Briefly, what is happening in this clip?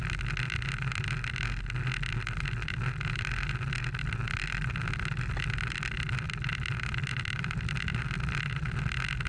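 Steady rumble of wind and road noise on a camera mounted on a racing bicycle riding in a pack, with no break or change.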